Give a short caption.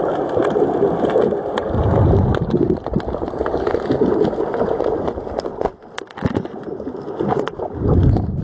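Muffled underwater noise from a drop camera's waterproof housing hanging on a line, with scattered clicks and knocks.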